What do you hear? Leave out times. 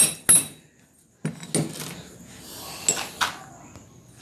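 Steel parts clanking and clinking as they are handled on a workbench.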